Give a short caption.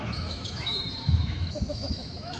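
Sounds of a basketball game in a large gym: the ball dribbling on the court, short high sneaker squeaks, and spectators' voices and shouts.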